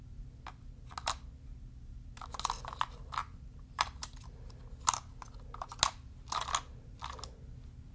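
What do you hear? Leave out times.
Plastic clicks and clatter of AA batteries being fitted into an Xbox One wireless controller's battery compartment: a dozen or so sharp clicks.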